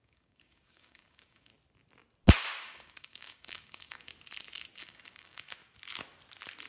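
Green slime being squeezed out of its clear plastic wrapper: a single sharp pop a little under two and a half seconds in, then the plastic crinkling and crackling with soft slime squishes as the slime is worked out and kneaded.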